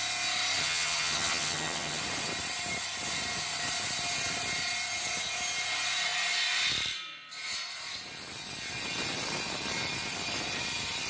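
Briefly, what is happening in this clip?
Homemade 12-volt table saw, its blade driven by an electric car power-steering motor, running with a steady whine while cutting through a hardwood board.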